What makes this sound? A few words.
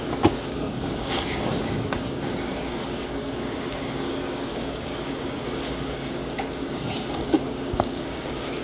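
sharpening stone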